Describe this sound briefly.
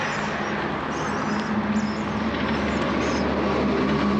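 A motor vehicle passing on a nearby road.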